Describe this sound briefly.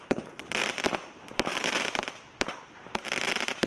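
A Spook Fireworks 'Flaming Fireballs' 16-shot barrage cake firing shot after shot.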